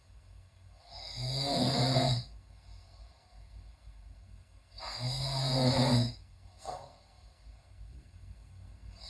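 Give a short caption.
A man snoring in his sleep.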